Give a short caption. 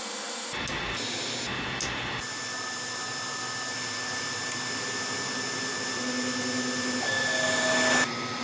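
Ender 3D printer running.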